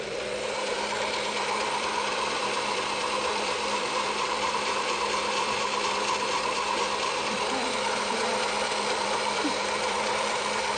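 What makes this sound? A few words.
egg spinner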